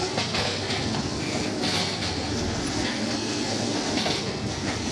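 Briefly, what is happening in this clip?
Fish-processing depanning machine and its conveyors running, a steady loud mechanical clatter of metal rollers and pans.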